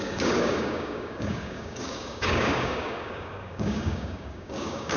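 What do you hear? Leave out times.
Squash ball struck with racquets and hitting the court walls.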